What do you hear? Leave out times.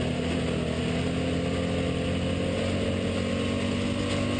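Hobby stock race car's engine at racing speed, heard from inside the cockpit.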